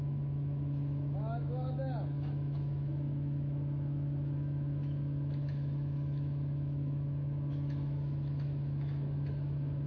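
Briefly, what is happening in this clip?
A steady, loud, low mechanical hum with a fainter drone above it, unchanging throughout, like machinery or an engine running without let-up.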